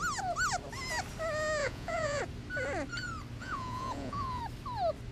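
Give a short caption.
A litter of three-week-old basset hound puppies whimpering and crying together for their mother, many short, high cries overlapping and bending up and down in pitch.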